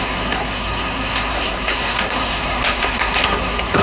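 Small clicks and taps of plastic and metal parts being handled on a 3D printer, growing busier past the middle, with one sharper knock near the end, over a faint steady hum.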